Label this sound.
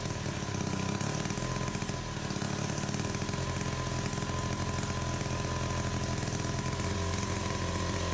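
saw engine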